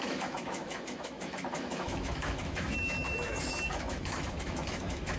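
Train running along the track, heard in the driver's cab: a fast, even clicking over the running noise, with a low rumble that comes in about two seconds in and drops away near the end. A short, steady, high beep sounds once, about two and a half seconds in.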